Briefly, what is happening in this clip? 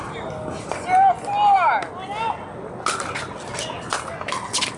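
Sharp, irregular pops of pickleball paddles hitting plastic balls during rallies on this and nearby outdoor courts, with players' voices in the background.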